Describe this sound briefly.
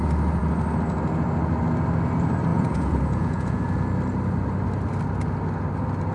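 Heard from inside the cabin of a 2002 MCI D4000 coach bus on the move: its Detroit Diesel Series 60 diesel engine running steadily.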